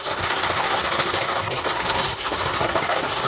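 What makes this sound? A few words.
steel wool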